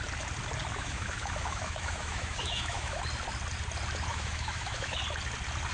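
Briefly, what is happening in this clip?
Open wood fire crackling: a steady dense stream of small pops and ticks.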